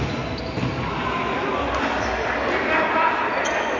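A futsal ball being kicked and bouncing on a hard court: several sharp knocks, with players' shouts and calls around them.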